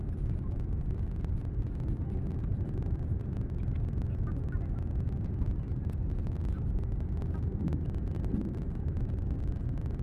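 Steady low cabin rumble of an Airbus A330-300 taxiing, from its Rolls-Royce Trent 700 engines and the wheels rolling over the wet taxiway, with a few faint clicks.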